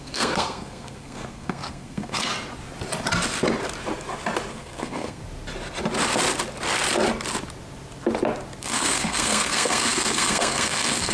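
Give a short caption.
Packaging being handled by hand.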